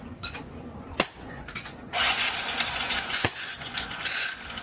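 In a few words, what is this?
hammer strike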